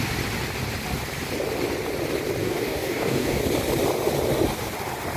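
Ocean surf breaking on a sandy beach, a steady wash of noise with wind buffeting the microphone, a little fuller from about a second in to near the end.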